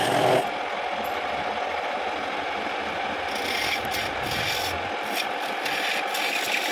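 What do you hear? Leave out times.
Homemade wood lathe running steadily while a hand chisel cuts into the spinning wooden lid, a rasping scrape of steel on wood that swells and eases with each pass of the tool.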